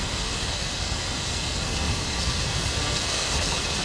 Padlocked Gate on Stormy Night
This is the sound of large wooden gates padlocked together with a chain, shifting about in the strong wind.
Dragged, Padlock, Weather, Wooden-gate